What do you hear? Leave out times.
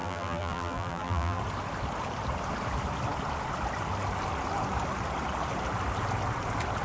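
Steady rush of water, with wind rumbling on the microphone.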